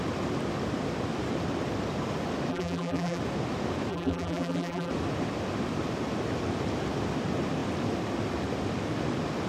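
A shallow rocky stream rushing over stones: a steady, even rush of water.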